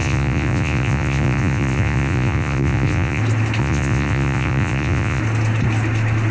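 Steady rain falling, with scattered sharp ticks of single drops, over a constant low hum.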